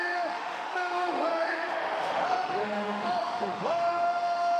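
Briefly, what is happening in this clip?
Arena ring announcer calling out the champion's title in long, drawn-out, echoing words ("...undisputed UFC middleweight champion of the world..."), over the noise of an arena crowd.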